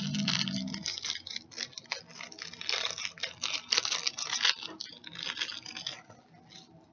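Packaging being opened and handled by hand: dense rustling, crinkling and tearing with small clicks that die down about five and a half seconds in.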